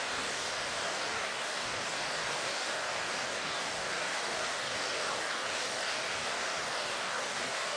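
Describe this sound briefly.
Heavy rain falling steadily: a dense, even hiss with no single drops or thunder standing out.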